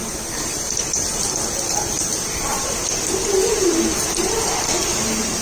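Fennel and cumin seeds frying in hot oil in a metal pot: a steady sizzle with scattered small pops and crackles as the seeds splutter.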